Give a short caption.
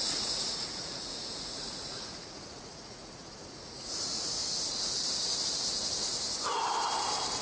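High-pitched insect chorus of forest buzzing.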